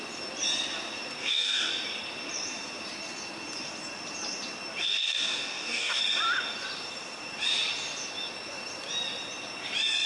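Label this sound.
birds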